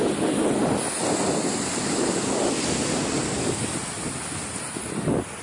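Wind buffeting the phone's microphone over small waves breaking and washing up the beach.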